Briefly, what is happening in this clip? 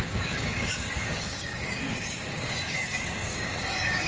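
Double-stack intermodal container train rolling past: a steady rumble of steel wheels on the rails.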